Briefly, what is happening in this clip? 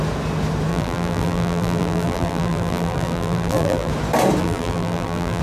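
Light clicks of hand work fastening a caster to a sheet-steel toolbox panel, over a steady low hum.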